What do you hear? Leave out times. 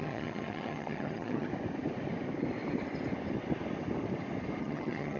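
Distant Boeing 737 airliner's jet engines on landing, a steady rushing rumble with no sharp changes.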